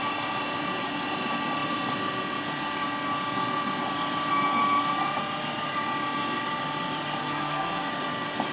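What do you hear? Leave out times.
A few handling clicks.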